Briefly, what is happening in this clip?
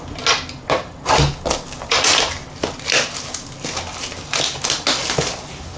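Hands unboxing a trading-card tin: irregular clicks, taps and rustles of cardboard and tin being slid out, opened and set down on a glass counter.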